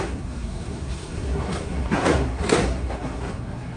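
Steel baking trays of pav dough being slid and set down onto a stack: a few metallic clanks and scrapes over a steady low hum.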